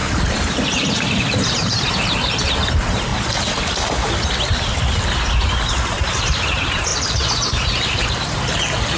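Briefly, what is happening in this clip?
River water running and splashing through a broken concrete dam, a steady rushing noise with a low rumble, while small birds chirp over it again and again.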